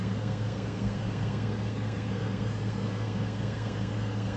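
Steady room tone: a constant low hum over an even hiss, with no distinct event.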